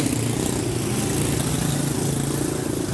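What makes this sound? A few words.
race car engine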